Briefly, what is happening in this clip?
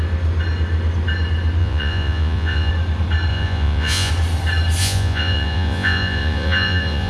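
Siemens Charger diesel-electric locomotive arriving at a station: a loud, steady engine rumble.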